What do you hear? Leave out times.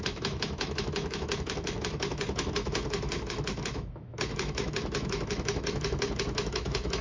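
1940 Royal KMM manual desktop typewriter. Scattered clicks come first as a sheet of paper is wound in around the platen.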